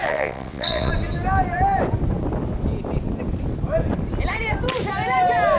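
Players' voices calling and shouting on an outdoor football pitch, over a low rumble of wind on the microphone, with a sharp short sound about half a second in. The shouting rises near the end as a goal goes in.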